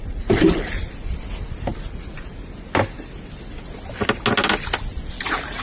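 Scattered wooden knocks and clunks aboard a small wooden boat, the loudest about three seconds in and a quick run of them around five seconds, over a steady high-pitched hum.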